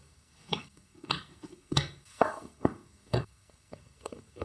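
Metal cam lock nuts being set by hand into the holes of IKEA Alex particleboard panels: about nine faint, irregular clicks and taps.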